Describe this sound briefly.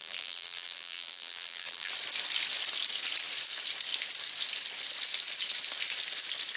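Breaded flounder fillets deep-frying in hot oil in a cast iron skillet. The sizzle starts quietly with a few scattered crackles.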